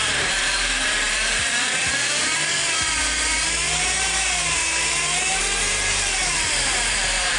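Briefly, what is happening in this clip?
Kia Sportage's A6MF1 six-speed automatic transmission running in gear with the engine.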